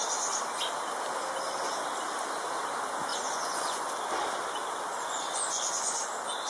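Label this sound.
bird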